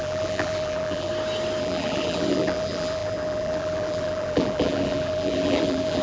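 Canister vacuum cleaner running steadily, its motor giving a constant whine while the floor head is pushed back and forth over a wooden floor. A sharp knock a little past halfway, and a smaller one near the end.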